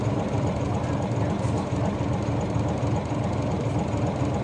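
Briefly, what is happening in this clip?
Diesel engine of a city route bus running at a steady speed, heard from inside the bus.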